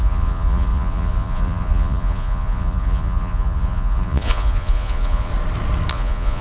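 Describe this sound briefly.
Wind and road noise on the microphone of a camera on a bicycle riding along a tarmac road: a steady low rumble with a faint steady hum and a few sharp clicks.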